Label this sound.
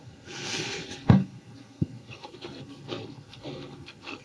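marker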